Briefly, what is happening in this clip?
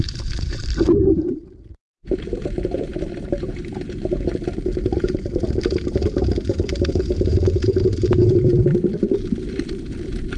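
Underwater sound picked up by the camera.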